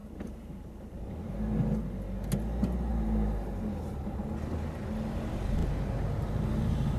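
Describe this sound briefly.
A few clicks and jangles.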